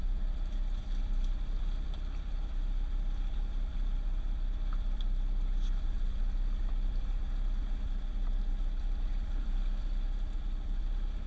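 Johnson 115 outboard motor running steadily, pushing the boat along at low speed, a constant low drone with no change in pitch.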